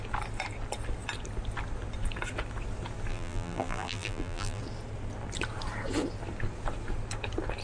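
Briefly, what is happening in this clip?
Close-miked chewing of raw salmon rolls: many short mouth clicks and smacks at an uneven pace over a steady low hum.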